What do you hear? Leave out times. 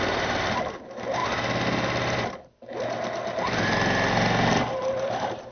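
Juki sewing machine stitching a seam through quilt-block fabric.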